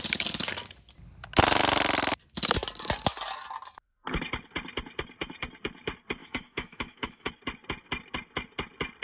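Crosman DPMS SBR CO2 BB rifle firing a full-auto burst at aluminium cans, a dense rattle of shots and BBs striking the cans, for about four seconds. After a brief break the burst is heard slowed down: an even run of about five or six drawn-out pops a second.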